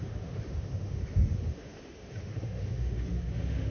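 Wind buffeting the phone's microphone outdoors: an uneven low rumble that gusts up and dies back, with one sharp gust about one and a half seconds in.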